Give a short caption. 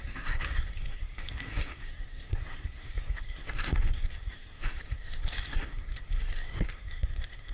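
Mountain bike running over a rough dirt trail.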